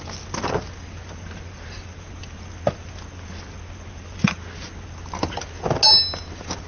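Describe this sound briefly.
Scattered knocks and metallic clinks from handling a steel wheel and tire on a stepladder.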